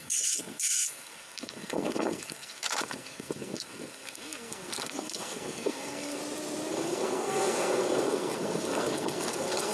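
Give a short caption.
Sharp plastic and metal clicks and knocks as a Parkside cordless circular saw is handled and its parts fitted; the saw is not running.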